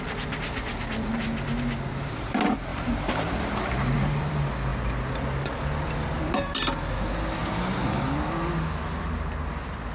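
Hand rubbing and buffing polish into a black leather shoe over steady background street noise, with one sharp click about two and a half seconds in and a quick pair of clicks about six and a half seconds in.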